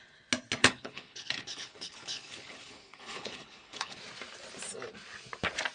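Craft paper and a metal ruler being handled on a cutting mat: a couple of sharp taps about half a second in, then paper rustling and sliding. Near the end a sheet of thin paper is lifted.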